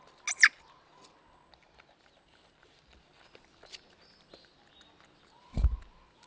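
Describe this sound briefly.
Baby monkeys eating guava: soft crunching, rustling and small clicks.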